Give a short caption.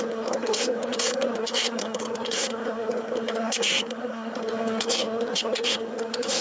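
Cordless Milwaukee M12 FUEL power tool running with a steady motor whine, with repeated irregular clicks and rattles as it spins E10 Torx bolts out of a plastic valve cover.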